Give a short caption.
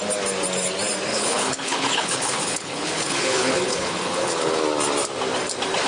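Motorbike engines passing in street traffic, their pitch rising and falling as each goes by.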